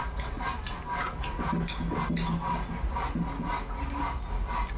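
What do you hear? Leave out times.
A person chewing food eaten by hand, close to the microphone: a run of wet smacking clicks from the mouth, with brief low hums now and then.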